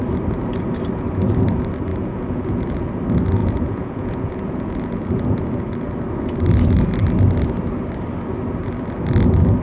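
Car cabin road noise while driving: a steady hum of engine and tyres, with a few light clicks and rattles.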